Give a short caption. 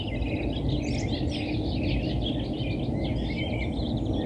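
Several small birds singing and chirping at once, their trills and short calls overlapping without a break, over a steady low rumble.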